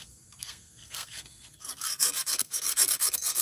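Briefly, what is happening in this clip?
A file rasping across the cutting teeth of a chainsaw chain as it is sharpened by hand: two runs of quick back-and-forth strokes.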